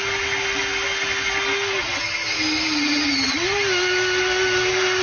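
Electric motors of a Huina RC excavator whining steadily as the boom and arm move. The pitch sags for about a second and a half midway, then rises back and holds.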